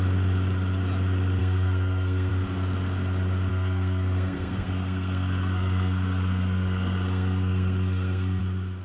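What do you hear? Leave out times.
Seaplane propeller engine droning in flight, heard from inside the cabin as a steady low hum with cabin noise.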